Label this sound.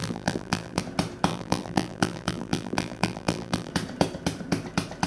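vacuum engine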